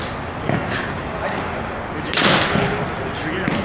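A loud sharp smack of a roundnet ball being struck, about two seconds in, echoing in a large indoor hall, with a fainter knock about half a second in. Voices murmur in the background.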